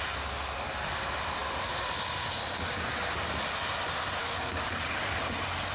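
Steady highway traffic: cars, an SUV, a pickup and a container-hauling semi passing in both directions, a continuous rush of tyres and engines.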